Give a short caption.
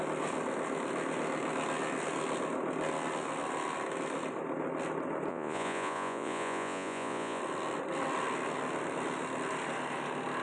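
Homemade wooden chopping machine, driven by a water-pump electric motor, running steadily while long grass stalks are fed in and shredded by its blades.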